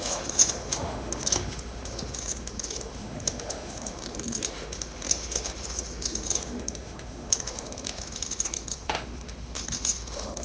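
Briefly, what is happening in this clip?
Clay poker chips clicking and clacking as players handle and stack them at the table, a steady run of short sharp clicks, with quiet table chatter underneath.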